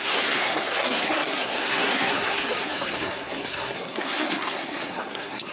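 Shallow sea water washing and lapping over weed-covered rocks at the shore's edge, swelling and easing in waves, with a single sharp click about five and a half seconds in.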